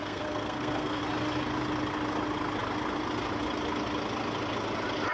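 Heavy engine idling steadily, with a dense mechanical din over a low steady hum. The sound changes abruptly near the end.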